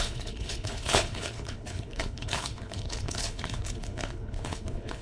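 Trading-card pack wrapper crinkling and tearing as it is ripped open by hand, an irregular run of crackles with the loudest near the start and about half a second in.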